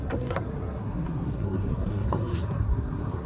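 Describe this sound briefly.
Wind buffeting a chest-mounted action camera's microphone, a steady low rumble.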